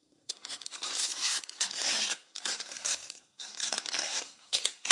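Paper seed packet crinkling as it is handled, in a run of uneven rustles starting about half a second in.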